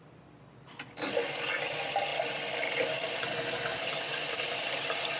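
Bathroom sink tap turned on about a second in, water running steadily into the basin.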